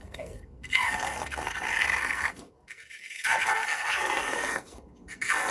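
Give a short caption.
Pink slime squelching and squirting out of the cut neck of a squeezed latex balloon onto a plate.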